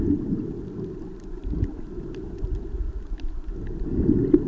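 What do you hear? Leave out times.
Underwater sound picked up by a camera in a waterproof housing: a muffled low rumble of moving seawater that swells and fades irregularly, with a few dull thumps.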